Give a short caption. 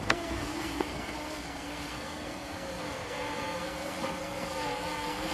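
A small drone's electric motor and propeller buzzing overhead: a steady hum whose pitch wavers slightly.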